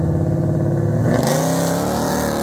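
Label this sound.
pickup truck engine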